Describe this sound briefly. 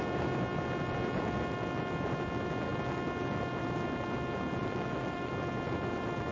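Parrot Disco fixed-wing drone's electric pusher motor and propeller running at a steady part throttle, giving a constant high whine over a noisy hiss.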